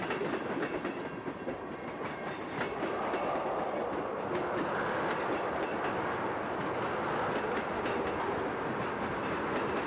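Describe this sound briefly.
Freight train of LPG tank cars rolling past, the steel wheels clicking over the rail joints in a steady clatter.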